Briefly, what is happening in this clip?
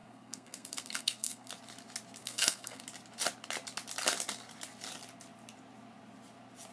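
A Pokémon card booster pack's foil wrapper being torn open and crinkled by hand: a quick run of sharp crackles.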